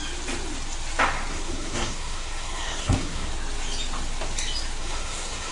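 Thick butter chicken sauce sizzling and bubbling in a frying pan, with a few sharp pops and a single loud thump about two and a half seconds in. Near the end a wooden spatula stirs it through the pan.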